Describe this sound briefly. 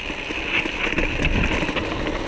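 Mountain bike being ridden: a steady rumble of rolling tyres with scattered clicks and rattles and wind noise.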